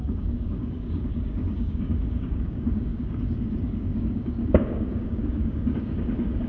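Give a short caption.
Steam-hauled heritage train passing close by.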